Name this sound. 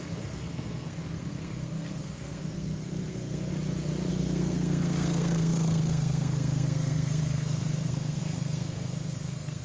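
vehicle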